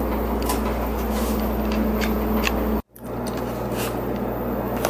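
Steady low background noise with a constant hum and a few faint clicks. It drops out for a moment about three seconds in and then carries on at the same level.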